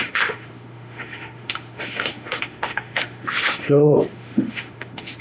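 Sheets of paper rustling and crinkling in irregular bursts of small crackles as a stack of printed pages is handled and leafed through. About three and a half seconds in, a short vocal "uh" that falls in pitch, the loudest sound.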